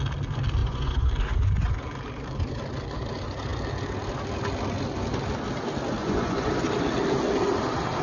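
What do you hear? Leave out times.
Clockwork Bassett-Lowke 4-4-0 tinplate locomotive running with three Leeds tinplate coaches on 0 gauge track.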